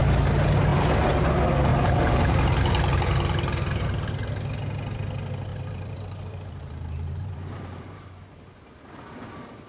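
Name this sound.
car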